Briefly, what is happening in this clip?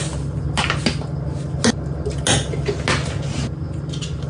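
Chef's knife cutting onion and spring onions on a plastic cutting board: irregular knocks of the blade on the board, with short slicing and scraping strokes between them, over a faint steady room hum.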